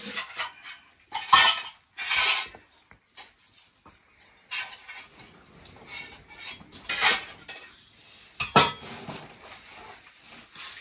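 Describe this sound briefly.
Metal dishes and utensils clattering and scraping in irregular bursts, with a few louder clashes.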